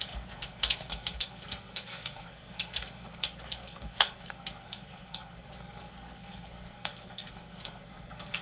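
Irregular clicks and scratches of a tamandua's claws on the hardwood floor and the doorway as it digs its way into a gap, thick for about five seconds and then sparser.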